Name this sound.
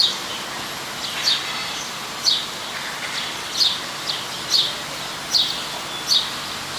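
sparrow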